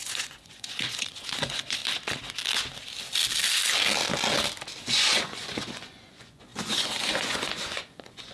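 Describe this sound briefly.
Packaging being handled: a clear plastic sleeve and the soft protective wrapper around a new iMac crinkle and rustle in irregular bursts.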